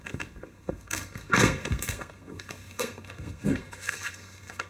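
Shipping label and packing tape being cut with scissors and peeled and torn off a cardboard box: irregular scrapes, crinkles and rips, the loudest a sharp rip a little under one and a half seconds in.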